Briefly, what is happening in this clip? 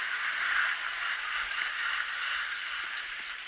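Skis running fast down a hard-packed piste.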